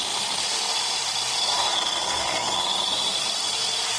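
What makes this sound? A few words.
biscuit joiner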